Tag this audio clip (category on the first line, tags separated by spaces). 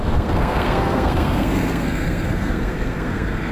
Sound effects > Vehicles
car traffic vehicle